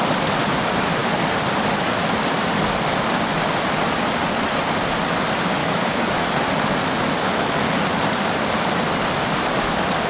Cedar Creek Park, Parkway Boulevard, Allentown, PA, USA - Waterfall at Lake Muhlenberg
The entire lake funnels into a small waterfall flowing over a man-made wall in the water. It's a peaceful location, and the sound is calming. It's possible to stand on that wall and let the water flow over your feet as you look over the whole lake - pure beauty.